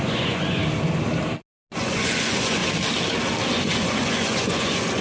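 Onions frying in ghee in a pot over a wood fire: a steady sizzle that starts after an abrupt cut about one and a half seconds in, with a few light clicks as the ladle stirs the pot.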